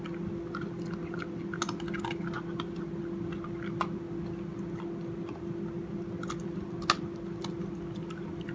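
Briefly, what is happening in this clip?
Corgi puppy gnawing and crunching a hard bone-shaped dog biscuit held in a hand: scattered sharp crunches and tooth clicks, a few louder than the rest, over a steady low hum.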